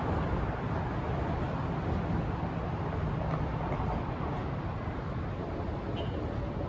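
Downtown street traffic: a steady wash of passing cars and engines with a low rumble underneath.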